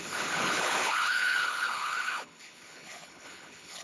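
Workshop vacuum sucking metal swarf out of a freshly machined valve seat insert recess in a cylinder head: a loud rush of air with a whistle that rises and then holds, cutting off suddenly about two and a half seconds in.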